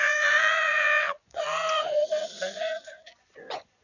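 A boy's strained, drawn-out mock choking noise, as if being choked out in play: one long held vocal tone, then after a short break a second, wavering one, and a brief burst near the end.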